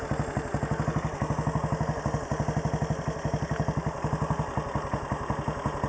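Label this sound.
motorcycle engine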